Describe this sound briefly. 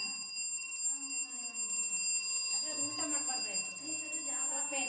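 Small battery-powered electric bell with a metal dome gong, ringing steadily as the alarm of a model door alarm, set off when the door is opened.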